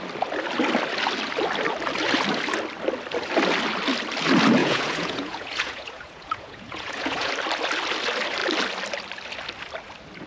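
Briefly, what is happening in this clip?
Kayak paddle strokes splashing in a river current, with water rushing past the hull.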